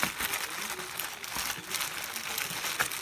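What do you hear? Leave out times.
Plastic bags and a shop rag crinkling and rustling as hands work around an aircraft engine's oil filter, wrapped to catch the oil while it is removed, with a few small clicks.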